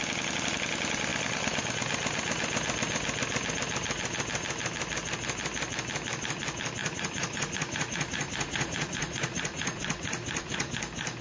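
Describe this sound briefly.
Model two-cylinder marine compound steam engine running, its exhaust giving a rapid, even train of clicking beats.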